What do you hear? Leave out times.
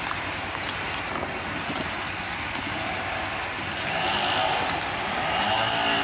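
A high insect drone that swells and fades over and over runs throughout.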